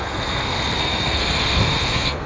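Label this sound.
wood rubbing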